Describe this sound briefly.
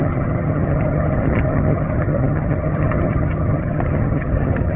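Steady wind rush and rumble on the microphone of a bicycle-mounted GoPro while riding along a paved road, heaviest in the low end.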